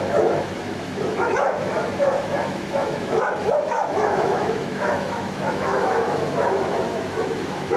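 Shelter dogs barking and yipping in their kennels, many calls overlapping into a continuous din over a steady low hum.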